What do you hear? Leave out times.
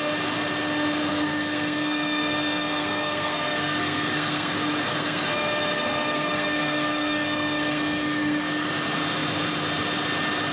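Horizontal side spindle of a CC-M1325AC3 CNC door-making router running steadily with a constant whine while its bit mills into the edge of a wooden door panel.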